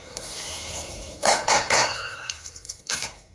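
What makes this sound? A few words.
sieve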